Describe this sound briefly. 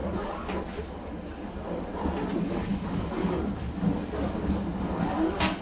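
A moving train running on the rails: a steady low rumble with irregular clicks and knocks.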